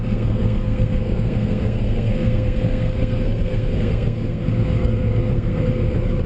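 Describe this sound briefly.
John Deere 9770 combine running under harvest load, heard from inside the cab: a steady engine and threshing-machinery drone as it harvests corn.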